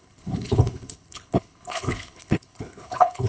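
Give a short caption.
A hand squeezing and mashing softened butter and oil together in a glazed ceramic dish, making wet squishing sounds in short, irregular bursts.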